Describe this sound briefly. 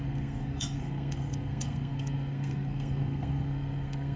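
Chopsticks and a metal pot clinking against a ceramic bowl.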